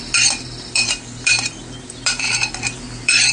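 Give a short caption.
Metal utensil clinking and scraping against a frying pan while red onion is stirred in hot oil, with a light sizzle.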